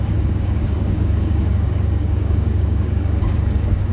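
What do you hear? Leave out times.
1976 Chevrolet K10 pickup driving along, its 350 small-block V8 and road noise heard from inside the cab as a steady low rumble.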